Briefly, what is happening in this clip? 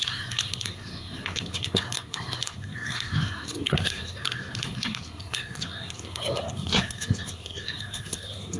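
Indian ringneck parakeet cracking and crunching roasted chickpeas with its beak.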